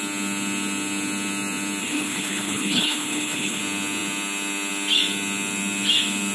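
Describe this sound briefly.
Budgerigars chirping and squawking in short calls, with sharp clicks among them in the first part.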